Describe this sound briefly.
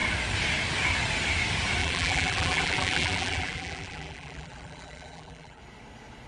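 Southern Class 377 Electrostar electric multiple unit pulling out and gathering speed, its traction motors whining upward in pitch and its wheels running on the rails.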